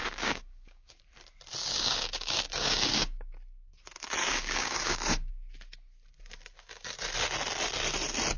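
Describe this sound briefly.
Hook-and-loop (Velcro) dots and strips being peeled off one after another.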